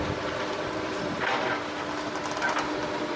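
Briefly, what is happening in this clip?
Heavy diesel machinery: an excavator and a loaded dump truck running with a steady drone.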